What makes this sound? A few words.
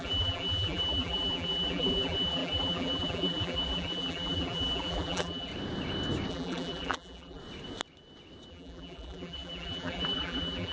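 car alarm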